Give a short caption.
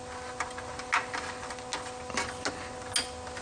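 Ethernet plugs being pushed into the PoE ports on the back of a network video recorder: a few short, sharp clicks and small knocks from the plugs and cables being handled.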